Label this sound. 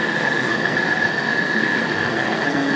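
background noise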